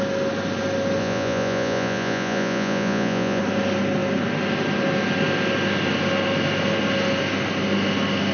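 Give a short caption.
Engine of a canopied water taxi on a canal, a steady hum with a few held tones, getting louder as the boat comes close and passes.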